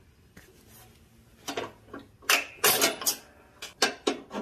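Metal clinks and rattles of a hairpin clip and pin being worked out of the mower deck's hanger bracket: a quick string of sharp clicks starting about one and a half seconds in.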